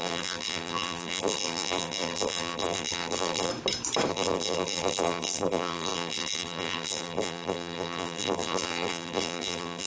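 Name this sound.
sight pusher tool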